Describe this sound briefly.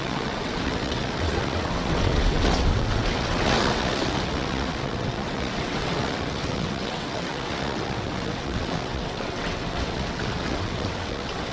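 Steady rush of sea water around a small boat.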